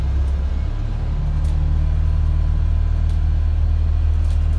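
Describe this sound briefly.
Wright StreetDeck double-decker bus's engine heard from inside on the upper deck: a loud low drone with road rumble, rising and falling in steps several times as the bus accelerates and changes gear under hard throttle.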